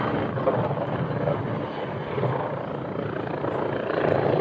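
MBB Bo 105 helicopter flying a display, its twin turboshaft engines running and its main rotor beating steadily; the sound eases a little about one and a half seconds in and swells again near the end.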